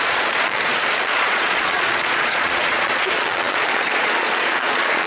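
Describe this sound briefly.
Audience applause: many people clapping together in a steady, dense patter.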